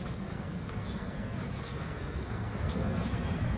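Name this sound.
jet airliner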